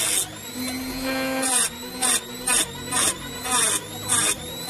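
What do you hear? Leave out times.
Small hand-held rotary tool with a thin cutting disc running.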